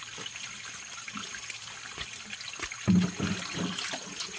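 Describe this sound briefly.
Water running and splashing.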